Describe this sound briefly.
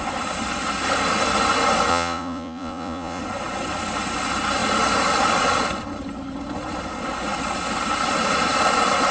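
Eureka PowerSpeed vacuum cleaner's motor running.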